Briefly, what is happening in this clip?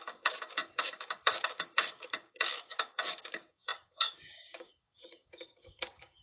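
Socket ratchet wrench with a 5/16 socket clicking over and over as it is swung back and forth, tightening a bolt on the air filter housing of a Briggs & Stratton engine.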